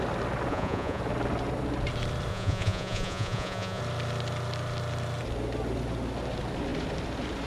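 Bushfire burning with scattered sharp crackles over a steady low engine drone. The sound changes abruptly about two seconds in, when a steadier engine tone joins, and again about five and a half seconds in.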